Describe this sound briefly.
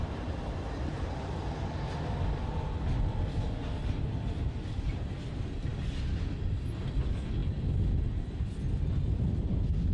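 Freight train hauled by diesel locomotives running past with a steady low rumble, and two short horn blasts.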